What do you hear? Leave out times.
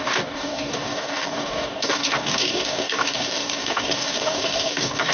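Handling sounds from a blister-carded action figure and a clear plastic case on a tabletop.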